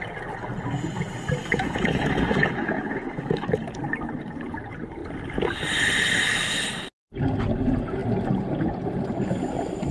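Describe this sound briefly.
Scuba regulator breathing recorded underwater.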